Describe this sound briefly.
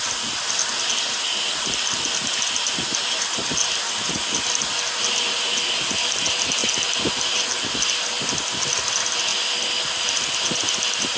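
Ender 5 Pro 3D printer converted to a ZeroG Mercury 1.1, printing at high speed (400 mm/s, 40k acceleration): its stepper motors whir and buzz as the toolhead darts back and forth, over a steady rushing hiss of air from the CPAP part-cooling blower.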